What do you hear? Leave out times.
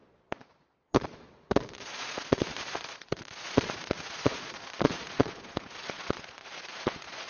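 Fireworks going off. A few separate bangs come first.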